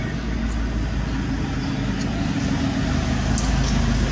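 Steady low engine-like rumble, even throughout, with a few faint light ticks.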